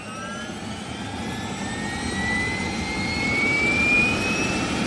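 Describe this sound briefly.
Jet engine spooling up.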